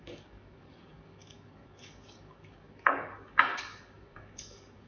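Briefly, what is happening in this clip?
Chewing and wet mouth sounds of people eating pork belly, with small clicks of chopsticks on plates and bowls.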